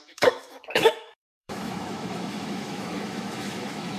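Two short, loud mouth sounds about half a second apart as a cube of jello is sucked into the mouth. After a brief silence, the steady running noise of a bus or train cabin takes over.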